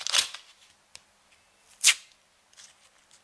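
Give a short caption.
Roll of paper masking tape being pulled and torn.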